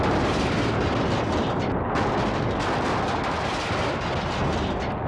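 Single-engine propeller warbird sliding gear-up along the runway on its belly, a loud, steady crackling scrape of the airframe and bent propeller grinding on the pavement: a wheels-up emergency landing.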